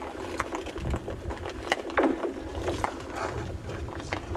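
Thick lake ice cracking and singing under tension: a run of sharp snaps, several trailing off in a falling, zinging pitch, over a low rumble.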